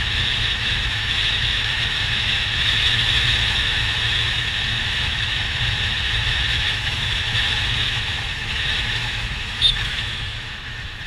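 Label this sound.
wind noise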